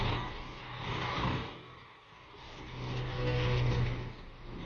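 Motor vehicle engines passing close by, the sound swelling and fading three times, with the loudest pass about four seconds in.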